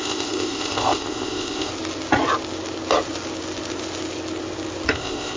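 Seasoned dried shredded squid and green chili peppers sizzling in a hot nonstick frying pan as they are stirred and tossed with a metal spoon and fork. Four sharp clicks of the utensils against the pan stand out, the loudest about three seconds in, over a faint steady hum.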